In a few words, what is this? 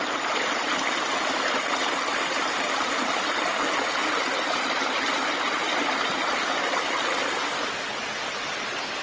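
stream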